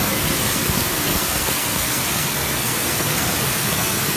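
High-pressure water spray from a caged cleaning nozzle blasting the walls of a concrete manhole: a steady rushing hiss with a low rumble underneath.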